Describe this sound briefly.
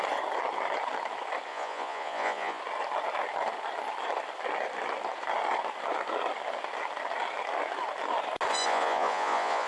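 Heavy rain falling on a camping tent and its tarp.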